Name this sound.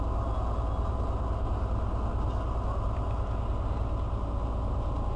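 bus engine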